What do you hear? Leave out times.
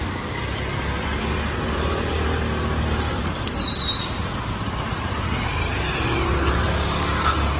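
Street traffic on a wet road: a steady low rumble of engines and tyres, with faint voices in the background.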